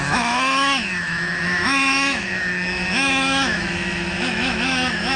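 Small two-stroke nitro engine of a 3.3 cc RC monster truck revving in throttle bursts as the truck drives. There are three longer rises in pitch, each held briefly and then dropped back, then quicker wavering blips near the end, over a steady lower idle tone. The engine is partway through break-in, its needle leaned most of the way (stage 4.5 of 5).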